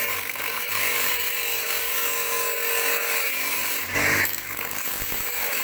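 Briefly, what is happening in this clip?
Homemade electric disc sander grinding a steel bar: a steady grinding of metal against the abrasive disc over the motor's hum.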